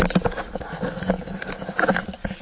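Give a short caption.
A live radio stream playing from a computer's speakers and picked up in the room, a broadcast voice in short bursts.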